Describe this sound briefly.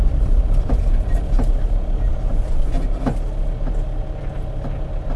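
A car driving slowly: a steady low rumble of engine and tyres that grows a little quieter as it slows, with a few light knocks.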